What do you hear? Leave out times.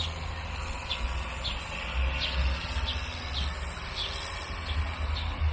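Outdoor background: a steady low rumble that swells and dips.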